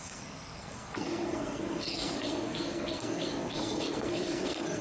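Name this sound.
insect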